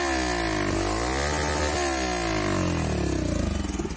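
Yamaha FZ-X's 149 cc single-cylinder engine revved twice through an aftermarket Akrapovic silencer fitted with its dB killer. The exhaust note rises and falls with each blip of the throttle, then settles back to idle near the end.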